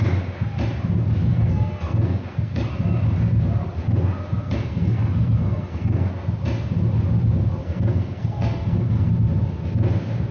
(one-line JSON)
{"title": "gimnazija, Maribor, Slovenia - turntable interpretation", "date": "2012-08-26 13:34:00", "description": "participants in ignaz schick, martin tétrault, and joke lanz's turntable workshop interpret the sounds of the rainstorm happening outside in realtime. the sounds of the rain and thunder can be heard through the open windows.", "latitude": "46.55", "longitude": "15.64", "altitude": "277", "timezone": "Europe/Ljubljana"}